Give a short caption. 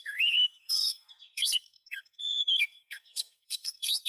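Oriental magpie-robin (kacer) singing loudly in repeated phrases of clear, sliding whistles mixed with sharp, harsh clicking notes, each phrase broken off by a short pause.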